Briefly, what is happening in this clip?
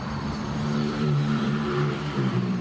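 A motor vehicle driving past.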